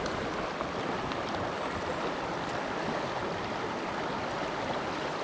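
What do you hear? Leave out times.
Shallow stream water running steadily over rocks.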